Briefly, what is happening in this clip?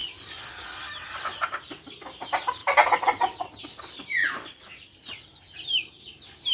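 A small group of budgerigars chirping and chattering in a continuous stream of short, high chirps.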